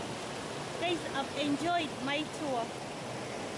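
Shallow rocky stream rushing over boulders: a steady rush of water. A person's voice comes in over it for about two seconds, starting about a second in.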